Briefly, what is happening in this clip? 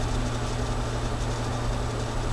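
Ford 351 Windsor V8 exhaust through a Flowmaster Delta Flow 50 series muffler, heard from inside the van as a steady low drone.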